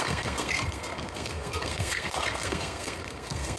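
Badminton doubles rally: sharp racket strikes on the shuttlecock in quick exchange, the loudest just after the start, with short squeaks of shoes on the court mat between them.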